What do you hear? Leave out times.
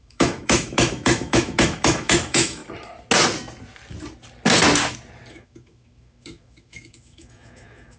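Hammer blows on the rear axle of a Honda XL70 minibike, which is stuck and will not drive out. A quick run of taps, two heavier blows, a pause.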